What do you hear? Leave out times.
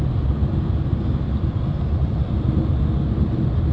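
Steady low rumble of engine and road noise heard from inside a vehicle cruising on a highway.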